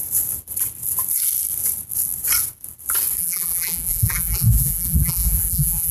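Plastic bag wrapped over a Bounty Hunter Land Ranger Pro metal detector's search coil, rustling and scraping as the coil is swept over grass and loose soil. From about three and a half seconds in, low rumbling thumps come in as a gloved hand works the dirt in the hole.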